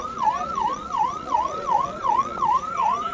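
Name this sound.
siren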